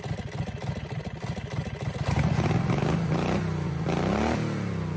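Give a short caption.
Predator 670 V-twin engine on a surface-drive mud motor running through its homemade welded exhaust, with its governor held open and an aftermarket carburetor.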